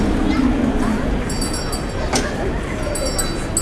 Santa-Claus is giving chocolates in the very busy Paris Montparnasse station.